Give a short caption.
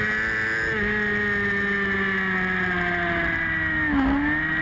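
Superbike engine at full race pace.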